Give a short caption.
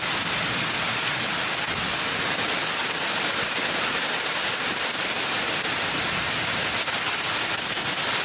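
Heavy rain falling steadily through a thunderstorm.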